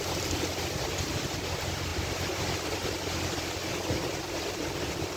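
Damaging thunderstorm winds blowing hard through the trees, a steady rushing noise, with gusts buffeting the microphone in an uneven low rumble.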